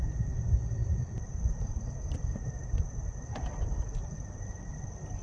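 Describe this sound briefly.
Night insects chirring in two steady high tones over a constant low rumble.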